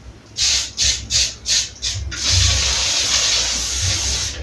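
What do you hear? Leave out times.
Aerosol hair spray sprayed onto hair: a quick series of short spritzes.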